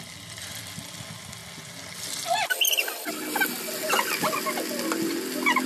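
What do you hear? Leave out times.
Batter-coated chicken pakodi pieces deep-frying in hot oil in an aluminium pot.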